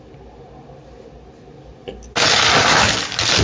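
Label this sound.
paper bag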